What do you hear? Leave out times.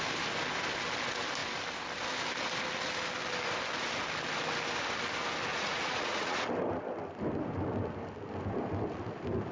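Torrential rain pounding on a boat's cabin roof, a loud even hiss.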